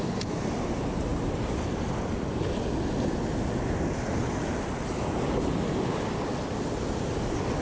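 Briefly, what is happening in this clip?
Ocean surf breaking and washing around the shallows, a steady roar of white water, with wind buffeting the microphone.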